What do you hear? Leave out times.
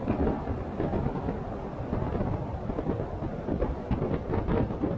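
Off-road vehicle driving over a rough, rocky track: a low rumble broken by repeated knocks and crunches of tyres on stones and jolts through the suspension and body.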